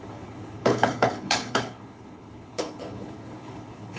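Wooden spatula knocking against a cooking pot: a quick run of about five knocks about a second in, one more a second later and another near the end, as the spatula stirs the rice and lentils in their water.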